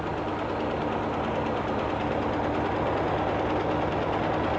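Gasoline walk-behind rotary lawn mower running steadily while it is pushed across the grass, cutting it.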